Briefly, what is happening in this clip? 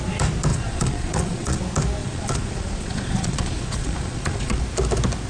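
Computer keyboard being typed on.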